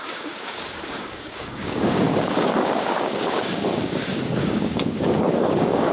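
Skis hissing and scraping over snow as the skier turns down the slope, with wind rushing over the microphone. The rush grows louder from about two seconds in and swells and eases with the turns.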